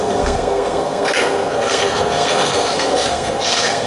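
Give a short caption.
Sheet of origami paper crinkling and rustling as it is folded and creased by hand.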